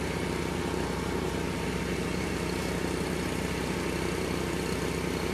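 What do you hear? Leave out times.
The engine of a helical-pier installation machine running steadily as it drives a helical pier into the ground.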